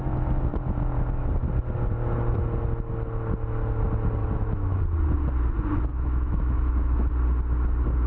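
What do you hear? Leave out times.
Nissan Maxima's 3.5-litre V6 exhaust at high revs.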